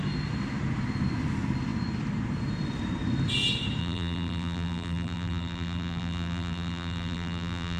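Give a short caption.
Steady low rumble of city traffic. A thin high-pitched whine runs through much of it.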